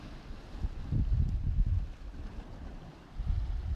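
Wind buffeting the microphone in uneven gusts, over the wash of sea waves breaking against rocky shore.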